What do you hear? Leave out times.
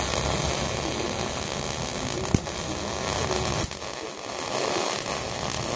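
Welding arc laying silicon bronze onto sheet metal.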